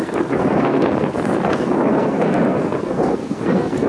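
Wind buffeting an outdoor camera microphone, a steady rumbling rush that rises and falls in strength, with a few faint ticks.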